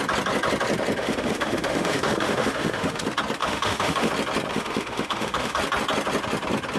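Engine of a wooden river longboat running steadily under way, a fast even beat.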